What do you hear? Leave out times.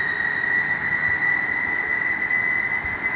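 Zipline trolley pulleys running along the steel cable: a whine that rises in pitch as the rider gathers speed.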